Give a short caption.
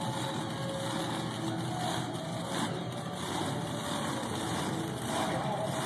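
Monster truck engines idling, a steady mechanical drone.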